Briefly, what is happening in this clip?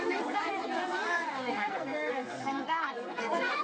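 A group of adults and young children talking over one another: steady, overlapping chatter with no single voice standing out.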